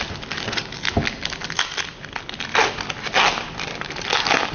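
Hockey trading-card pack wrapper crinkling and tearing as it is opened by hand. The rustles come in irregular bursts, the loudest about three seconds in and again near the end.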